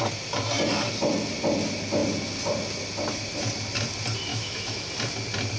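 Steel spatula scraping and knocking against a pan, about twice a second, as vegetables are stir-fried, over a steady sizzle of frying.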